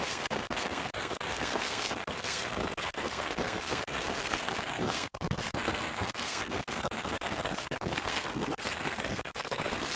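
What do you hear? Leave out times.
Heavy downpour: a loud, dense hiss of rain with constant rapid crackling.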